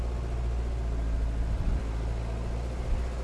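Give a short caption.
Jeep Cherokee XJ's engine running steadily under load as it climbs a dirt track.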